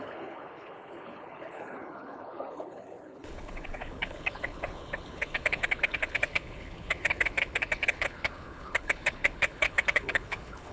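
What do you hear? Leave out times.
Great crested grebes calling in courtship display.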